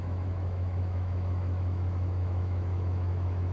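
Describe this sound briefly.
Diesel-electric locomotive engine running with a steady low drone as the locomotive rolls slowly by.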